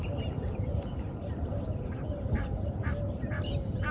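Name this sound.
bird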